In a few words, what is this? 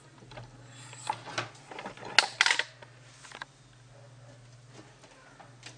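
handling noise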